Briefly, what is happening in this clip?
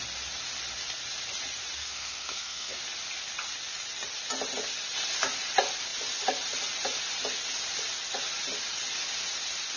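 Chopped vegetables sizzling in a stainless steel pan over high heat, a steady hiss.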